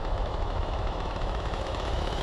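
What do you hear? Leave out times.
The .70 four-stroke nitro engine of a radio-controlled Tiger Moth biplane running throttled back on its landing approach, over a steady low rumble.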